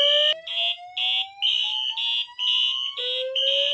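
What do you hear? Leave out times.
Fire alarm notification appliances sounding together in alarm.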